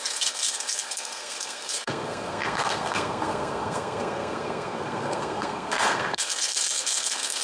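A small plastic bag holding metal monopod feet being handled: plastic crinkling with a light rattle of the metal parts, in bouts that are busiest at the start and again from about six seconds in.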